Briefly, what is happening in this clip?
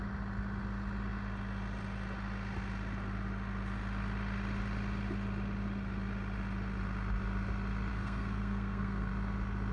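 Farm tractor's diesel engine running steadily while it tows a grader along a gravel forest road.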